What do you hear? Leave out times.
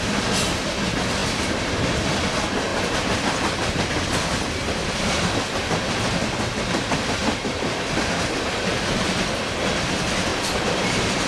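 Loaded coal cars of a long freight train rolling past: steady noise of steel wheels on the rails, with occasional clicks as wheels cross rail joints.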